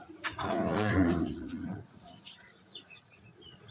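A cow mooing once: a single low call of about a second and a half, starting about half a second in.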